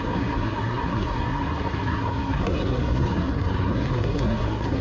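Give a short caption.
Wind buffeting a helmet-mounted camera's microphone with tyre and road noise from a bicycle riding at about 27 km/h: a steady low rumble with a faint steady whine.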